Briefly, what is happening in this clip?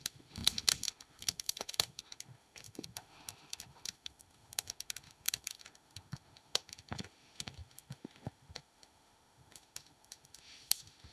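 Wood campfire crackling quietly.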